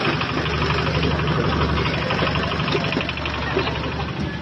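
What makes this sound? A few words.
concrete mixer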